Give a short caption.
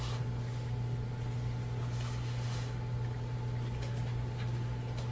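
Steady low hum of room tone.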